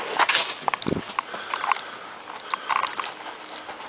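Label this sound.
camera handling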